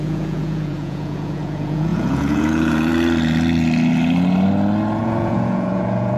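Lamborghini Gallardo's V10 engine accelerating away. The revs climb sharply about two seconds in, then rise steadily again toward the end.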